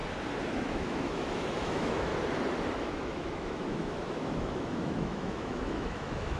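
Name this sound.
ocean waves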